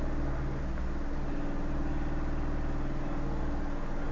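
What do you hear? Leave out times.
Steady machine hum made of several unchanging low tones.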